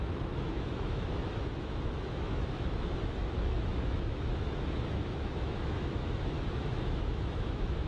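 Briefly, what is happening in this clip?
Choppy ocean surf breaking on a beach in a steady rush, with onshore wind rumbling on the microphone.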